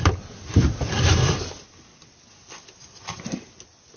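Handling noise from parts being fitted into a Stihl 044 chainsaw's rear handle: rubber-gloved hands rustling against the plastic housing, then a few faint small clicks and taps as the throttle trigger and linkage are lined up.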